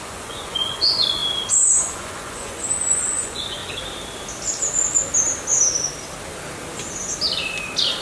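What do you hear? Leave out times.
Wild songbirds calling: a scattered series of short, high chirps and whistled notes over a faint steady background hiss.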